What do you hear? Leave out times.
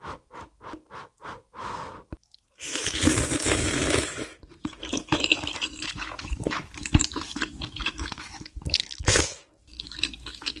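Close-miked eating: rapid crunchy chewing of pickled yellow radish.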